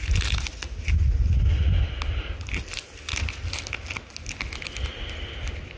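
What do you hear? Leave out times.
Handling noise from gloved hands turning rock samples.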